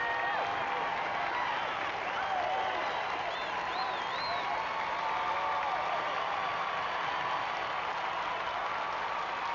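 Concert audience applauding steadily.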